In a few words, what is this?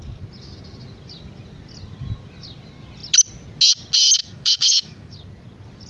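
francolin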